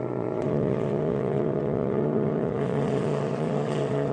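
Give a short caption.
A small fishing boat's motor runs steadily underway with an even, unchanging note.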